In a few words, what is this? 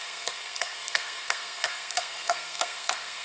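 wood knocking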